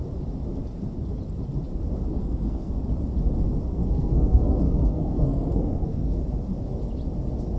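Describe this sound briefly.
Long rolling thunder.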